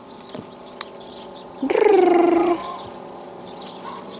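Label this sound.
mouth clicks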